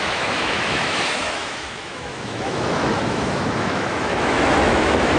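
Ocean surf washing: a steady rush of waves that dips about one and a half seconds in and then swells again.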